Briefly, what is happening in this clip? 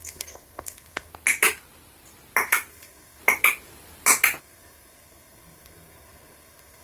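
Short sharp clicks in quick pairs made by a person near the microphone.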